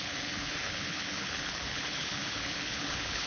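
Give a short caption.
Meat frying on a hot griddle plate: strips of roast beef being seared at high heat alongside bacon and burger patties, with a steady sizzle.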